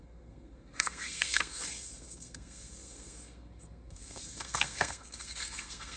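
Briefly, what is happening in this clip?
A sheet of copy paper being folded into a triangle and pressed flat along the crease by hand: soft rubbing and rustling of paper sliding on a wooden tabletop, with a few sharp crisp paper ticks scattered through.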